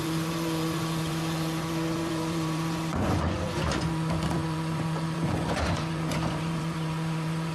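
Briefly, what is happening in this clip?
E-Z Pack Apollo rear-loader garbage truck running with a steady hum while its cart tipper lifts and dumps a trash cart into the hopper.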